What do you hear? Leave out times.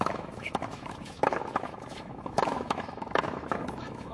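A small rubber ball struck with paddles and smacking off a concrete wall during a one-wall paddleball rally.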